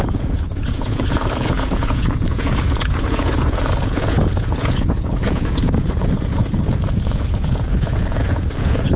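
Wind buffeting the microphone of a camera mounted on a mountain bike, with a steady low rumble and a constant rattle and clatter of the tyres and bike over loose stones on a fast descent.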